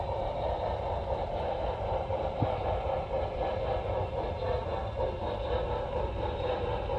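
Model train running on its track, picked up by a camera riding on the train: a steady rolling clatter of wheels on the rails and its running gear.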